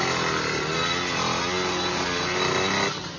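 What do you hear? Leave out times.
Drag-racing motorcycle engine revving hard in place, the revs rising and falling repeatedly.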